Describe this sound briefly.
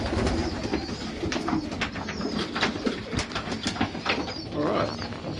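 Serbian Highflyer pigeons cooing in an enclosed loft, with many sharp clicks and knocks throughout.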